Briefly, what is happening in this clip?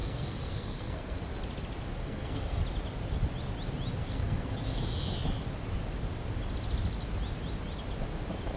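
Small birds at a feeder chirping and calling.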